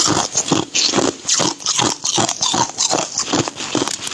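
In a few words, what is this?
ice chewing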